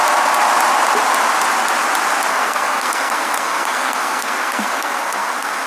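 A large crowd applauding, the applause slowly dying down.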